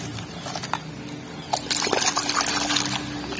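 Water sloshing and splashing in a tub of soapy water as a plastic toy is dunked and scrubbed by hand, with a few light clicks. The splashing grows louder near the end.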